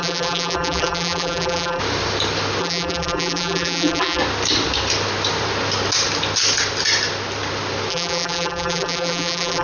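Crisp hollow fuchka (pani puri) shells being cracked open by hand and handled on a plate: sharp crackling clicks about three and a half seconds in and a quick cluster of them around six to seven seconds, over a steady low hum.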